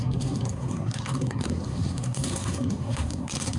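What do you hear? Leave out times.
Plastic shrink wrap being torn and peeled off a boxed album, crinkling in short crackles, over a steady low hum.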